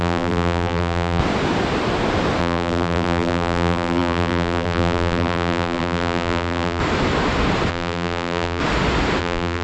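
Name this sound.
creek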